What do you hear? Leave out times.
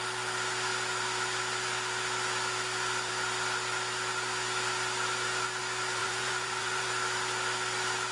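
Makita router on a DIY CNC machine running steadily as it carves a wooden sign, a loud, even machine whir.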